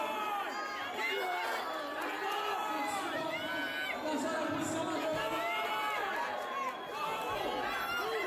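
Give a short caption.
Crowd of spectators shouting and cheering during an arm-wrestling match, many voices yelling over each other at once.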